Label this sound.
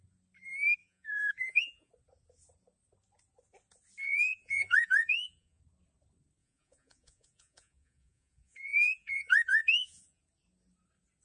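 songbird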